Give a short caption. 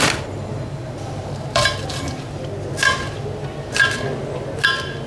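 Kitchen knife cutting mushrooms and spring onions: the blade strikes a hard worktop in scattered, irregular clicks that ring briefly. A few short stretches of rustling come in between.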